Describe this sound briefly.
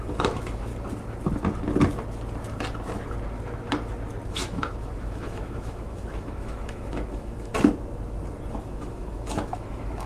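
Dogs playing over a plastic frisbee: irregular clicks and knocks of teeth and paws on the toy.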